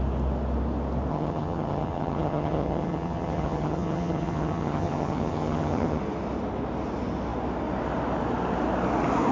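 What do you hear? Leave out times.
Road traffic on a wide city street: a steady rumble of cars and buses.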